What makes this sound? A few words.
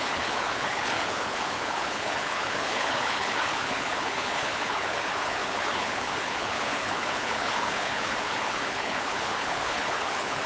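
water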